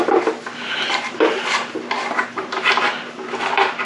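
Irregular metal clicks and scrapes of a T-handle hex key working the 4 mm hex bolts out of a mini lathe's headstock cover.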